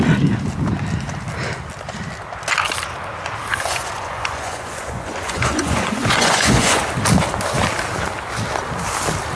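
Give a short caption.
Airsoft electric rifle firing full-auto bursts, each a buzzing rattle.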